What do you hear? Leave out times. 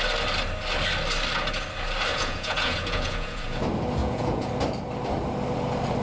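SSI Pri-Max PR780 primary reducer shredder chewing up a riding lawn mower: its toothed shafts grind, tear and crush the mower's metal and plastic, with frequent cracks and bangs as parts break.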